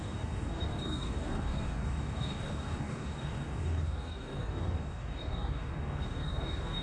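High-pitched brake squeal from the Mercedes-Benz Actros MP5 rig, coming and going in short stretches every second and a half or two over the low rumble of the truck rolling slowly. The driver takes it for a brake pad lightly rubbing the disc at low speed.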